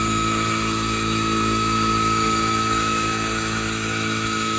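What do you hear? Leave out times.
Vario Chinook tandem-rotor radio-controlled model helicopter hovering, its rotors and drive running steadily with a high whine.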